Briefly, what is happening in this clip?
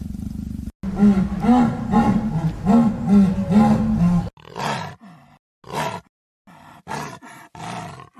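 Leopard calling: several separate rough roaring calls, cut apart by abrupt breaks.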